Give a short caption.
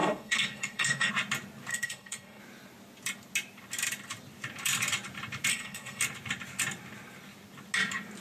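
Irregular metallic clicks and clinks as hands work at the motor and pump retaining clips on the underside of a direct-drive washing machine.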